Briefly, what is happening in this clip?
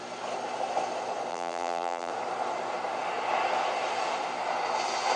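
Steady rushing of circulating water and pumps in an aquarium holding system.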